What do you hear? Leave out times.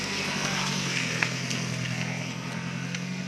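A motor vehicle's engine running steadily at a constant pitch.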